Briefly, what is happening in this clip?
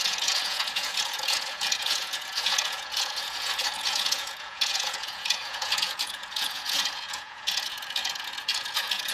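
Many small plastic balls clattering and clicking as they roll down a plastic toy marble run, through its funnel, spiral bowl and track pieces. The clicking is dense and continuous.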